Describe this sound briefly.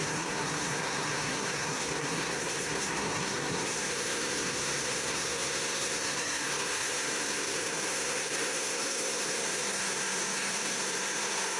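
Yamaha RD250's air-cooled parallel-twin two-stroke engine, with expansion-chamber exhausts, running under load on a rolling-road dyno.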